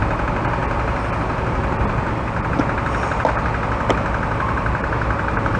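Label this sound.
catcher's mitt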